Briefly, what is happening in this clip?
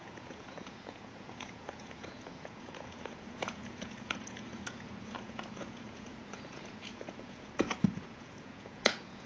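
Two dogs gnawing on elk antlers: their teeth scrape and click on the hard antler in irregular sharp clicks.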